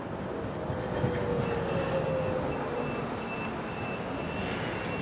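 Ganz articulated tram rolling slowly through a curve on street track, its wheels giving a thin, steady high squeal from about one and a half seconds in, over a lower whine that slowly falls in pitch.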